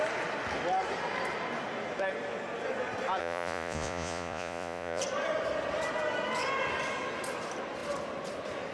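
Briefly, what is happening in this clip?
Sabre fencing in a large, echoing hall: repeated sharp knocks and thuds of footwork on the piste and of blades meeting, over a steady wash of background voices.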